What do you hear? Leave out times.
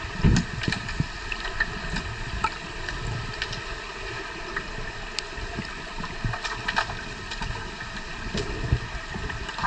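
Pool ambience heard underwater: a steady muffled watery rush with a faint hum of several steady tones, broken by scattered sharp clicks and a few louder knocks.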